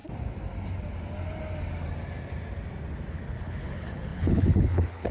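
Steady low rumble of a car on the move, with a louder, rougher stretch about four and a half seconds in.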